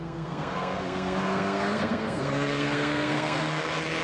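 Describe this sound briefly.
Fiat Egea 1.4 T-Jet rally car's turbocharged four-cylinder engine at full throttle, heard before it comes into view and getting louder as it approaches.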